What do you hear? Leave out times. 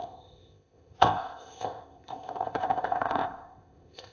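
A drinking tumbler struck by a parrot's beak and spun on a hard countertop.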